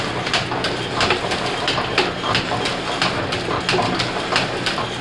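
Line-shaft-driven metal shaper running through its strokes, taking a light cut with a single-point tool and indexing over between passes. A steady low hum carries rhythmic clicking at about three a second.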